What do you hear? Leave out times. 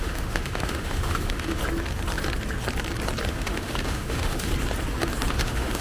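Steady rain falling, heard as a dense patter of small drop ticks over a low rumble.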